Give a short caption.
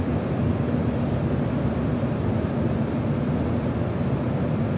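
Steady low rumble of background noise, even in level throughout.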